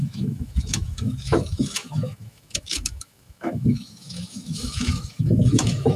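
A fishing longline being hauled in by hand over the side of a small boat: irregular sharp clicks and knocks over a low, uneven rumble.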